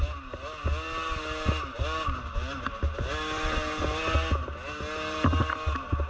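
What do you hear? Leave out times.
Small 50cc dirt-bike engines revving up and down over and over, with several engine notes overlapping at times.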